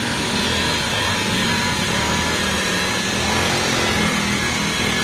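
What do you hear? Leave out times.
Corded electric rotary polisher with a foam pad running steadily, buffing wax on a car's painted rear panel.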